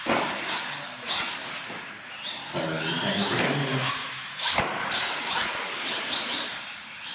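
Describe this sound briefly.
Radio-controlled monster truck driving hard, its electric motor whining in rising and falling pitch as the throttle is worked, with tyre squeals and sharp knocks as it hits ramps and lands.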